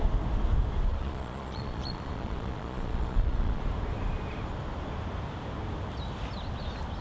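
Outdoor wind noise on the microphone, a low uneven rushing, with a few short high bird chirps about two seconds in and again near the end.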